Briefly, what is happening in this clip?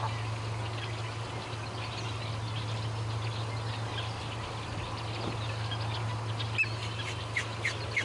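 Osprey calling in two series of rapid, high, whistled chirps.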